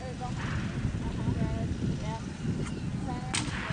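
Outdoor ambience with a low rumble and faint short chirps, and one sharp crack about three and a half seconds in.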